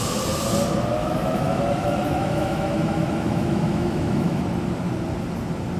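Sydney Trains Tangara (T set) double-deck electric train pulling away from the platform: a rising whine from its motors over the steady rumble of the wheels on the rails. A high hiss stops about half a second in.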